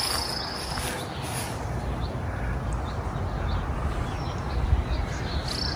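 Footsteps of someone walking slowly outdoors, with a bird giving a high, drawn-out call twice, at the start and again about six seconds in.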